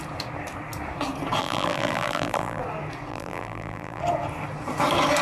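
Metal spoon stirring thick groundnut soup in a pot, scraping along the pot with scattered light clicks and knocks against its side.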